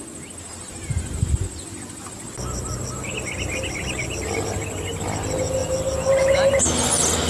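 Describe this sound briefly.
Forest ambience: a steady high-pitched insect drone.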